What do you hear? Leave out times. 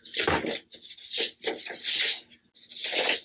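Stiff paper rustling and crackling in short, irregular bursts as a folded paper card is handled and opened out.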